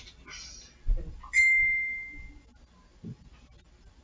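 A soft thump, then a single high, clear ding that rings and fades away over about a second.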